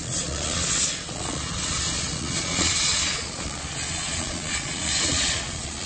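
Victorian Railways K-class 2-8-0 steam locomotive K190 moving slowly past with its cylinder drain cocks open, steam hissing steadily. The hiss swells and eases about once a second over a low rumble.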